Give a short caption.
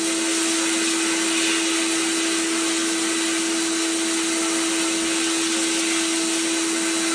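Sandblast cabinet running: a steady hiss of abrasive blasting against a rusty steel toy airplane part, with a constant hum.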